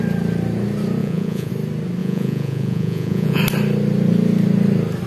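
A motor or engine running steadily with a low, even hum, with one sharp click about three seconds in.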